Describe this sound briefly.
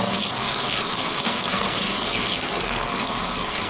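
Water spraying steadily from a handheld shower head onto a wet dog's fur and splashing into the bathtub, as the dog is rinsed of mud.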